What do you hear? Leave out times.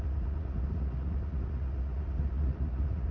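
Fishing boat's engine running steadily underway: a heavy low rumble with a faint steady hum above it, mixed with wind on the microphone.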